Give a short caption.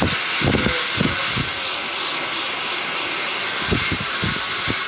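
Handheld hair dryer switched on and blowing steadily while hair is blow-dried, a continuous rushing of air with irregular low rumbling gusts.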